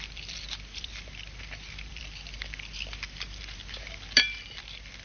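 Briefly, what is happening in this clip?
Cutlery clinking against dishes at a meal: scattered light clinks.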